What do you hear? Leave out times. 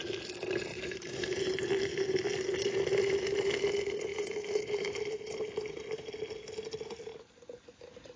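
Water poured from an enamel kettle into a large glass jar of plums and sugar, the pitch rising steadily as the jar fills.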